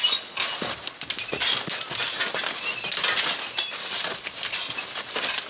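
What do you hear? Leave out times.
Twigs and branches snapping and crackling under a team of draft horses and a wheeled logging forecart dragging a log through brush, with a light clinking of harness hardware.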